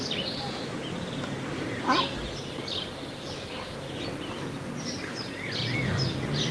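Small birds chirping, with high short calls, quick trills and a few gliding notes scattered through, over a low steady hum that grows louder near the end.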